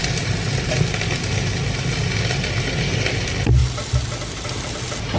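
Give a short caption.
Food sizzling steadily in a frying pan.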